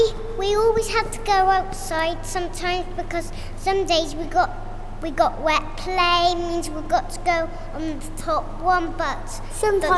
Sports hall with 1/2W